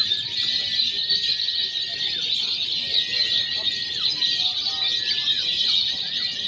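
Many caged lovebirds singing at once: a dense, unbroken, high-pitched chattering trill, with a thin steady whistle-like note running underneath.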